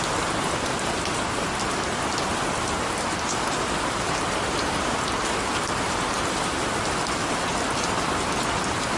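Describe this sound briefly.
Steady rain falling: an even, continuous hiss with scattered sharp ticks of single drops striking.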